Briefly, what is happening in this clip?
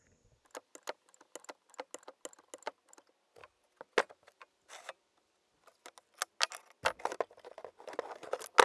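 Metal tools clinking and knocking against the steel parts of an old mechanical floor jack during disassembly.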